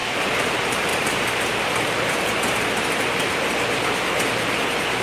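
A steady hiss, with faint light clicks of a whisk stirring in a small metal saucepan of gravy.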